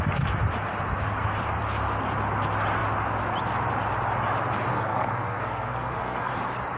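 A steady high-pitched insect trill, pulsing evenly, over a constant background hiss, with a few low thumps in the first second.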